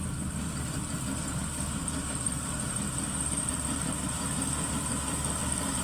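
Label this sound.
combine harvester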